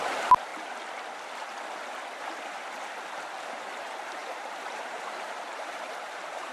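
Steady rushing of a stream flowing, with one sharp click a little under half a second in.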